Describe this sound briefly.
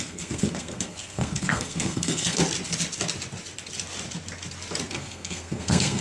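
Irish Jack Russell Terrier puppies play-fighting: scuffling, with claws scratching and tapping on a board floor, and short puppy whines and growls now and then.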